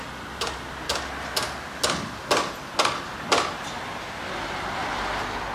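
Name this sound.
hammer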